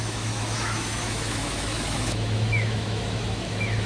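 City street traffic with a vehicle engine's steady low hum. A few short, high, falling chirps come in the second half.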